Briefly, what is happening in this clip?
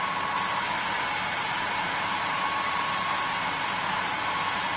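Hair dryer switched on and running at full power as a test load drawing about 10.5 A through a 6 A circuit breaker.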